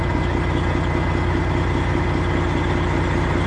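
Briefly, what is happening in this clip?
Semi truck's diesel engine running steadily with a constant low drone.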